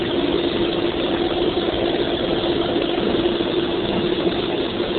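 Steady machine hum: one constant mid-pitched tone over an even hiss, unchanging throughout.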